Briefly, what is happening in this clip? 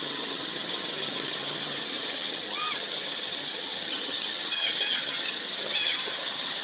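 Steady high-pitched drone of insects.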